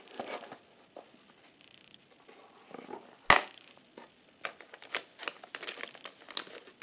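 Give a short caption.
Metallized anti-static bag crinkling and crackling as it is handled and pulled open.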